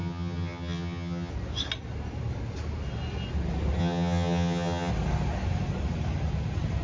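Steady low rumble of road traffic and running vehicle engines, with a single sharp metallic clink about one and a half seconds in.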